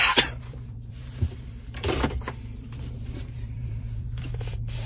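Car engine running, heard from inside the cabin as a steady low hum, with a few short rustling sounds and a sharp click in the first couple of seconds.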